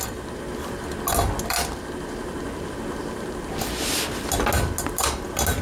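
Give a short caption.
Scattered clicks, taps and light metallic clinks as an unpowered Westinghouse Nova ceiling fan is handled.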